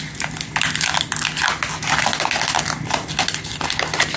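Foil wrapper of a Magic: The Gathering Double Masters booster pack crinkling and crackling in the fingers as it is picked at and peeled apart, in a run of short, irregular crackles.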